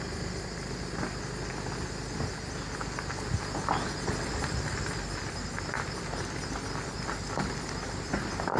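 Steady chorus of insects buzzing in summer woodland. Over it come irregular soft crunches and clicks, the loudest just before the end.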